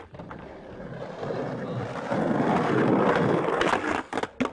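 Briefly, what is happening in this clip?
Skateboard wheels rolling over rough, cracked concrete, growing steadily louder.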